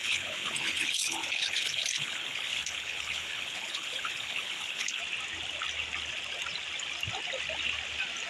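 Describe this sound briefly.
Shallow stream trickling steadily over rock, with scattered clicks and knocks as stones and sticks are set down on the rock.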